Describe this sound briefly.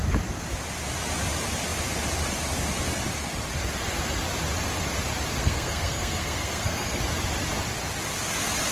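Oshinkoshin Falls, a broad waterfall pouring down a rock face, rushing steadily.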